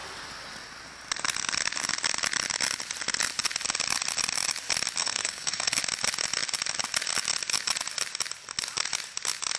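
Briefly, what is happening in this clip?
Crackling ground fireworks fountain.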